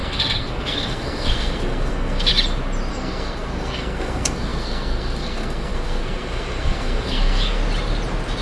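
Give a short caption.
Several small songbirds chirping and calling in short notes.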